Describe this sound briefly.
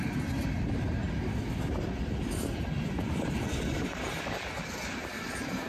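Long freight train rolling past: a steady low rumble of the cars, with wheels clicking and knocking over rail joints.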